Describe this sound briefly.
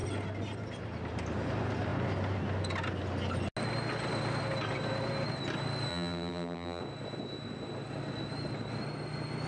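Heavy military vehicles running, a tank's engine among them, a steady low rumble broken by a few abrupt cuts.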